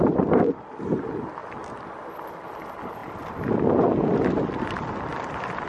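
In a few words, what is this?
wind noise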